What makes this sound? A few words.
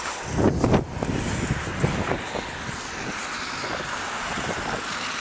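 wind, vehicle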